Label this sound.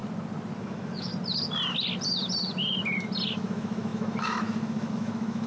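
chirping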